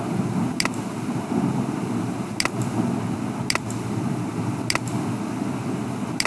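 Computer mouse button clicking five times at uneven intervals, sharp single clicks with a short press-and-release pair on some, over a low steady room hum.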